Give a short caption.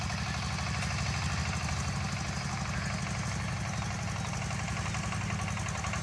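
Tractor engine running steadily as the tractor works the tilled field, with a fast, even thudding beat.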